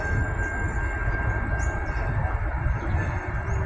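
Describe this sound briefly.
Adelaide Metro 4000 class electric multiple unit running slowly into a station platform.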